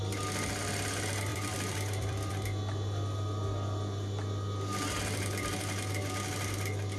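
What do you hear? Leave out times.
Singer 3191D200A sewing machine running continuously as it stitches a long straight seam along the fabric edge, with a steady low motor hum under the needle's rapid rattle.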